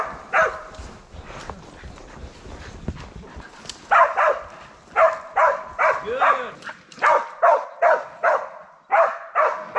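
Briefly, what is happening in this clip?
Cattle dogs barking repeatedly as they work and hold cattle.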